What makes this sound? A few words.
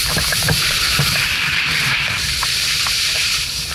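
skis on snow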